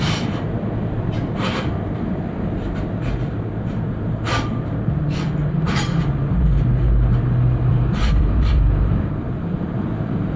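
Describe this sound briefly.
Cordless impact driver driving a self-tapping screw through a solar panel mounting bracket.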